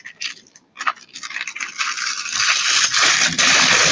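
Clear plastic wrapping being pulled and peeled open by hand, crinkling. A few small clicks at first, then crinkling that grows louder from about one and a half seconds in.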